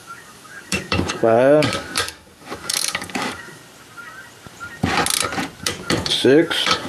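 Click-type torque wrench ratcheting in several short bursts of clicks as it tightens the cylinder-head bolts of a Briggs & Stratton flathead engine, with metal taps of the socket going onto the bolts.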